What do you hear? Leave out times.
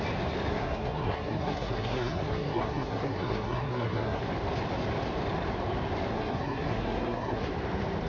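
A Siemens-Duwag U2 light-rail trolley train passing close by on street track.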